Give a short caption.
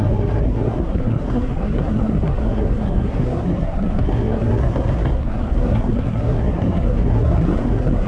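Wind buffeting the microphone at highway speed over the steady drone of a Yamaha XJR1200's air-cooled inline-four, held at one engine speed without revving.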